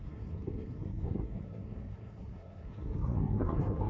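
Wind buffeting the microphone: a low, rumbling noise that grows louder about halfway through.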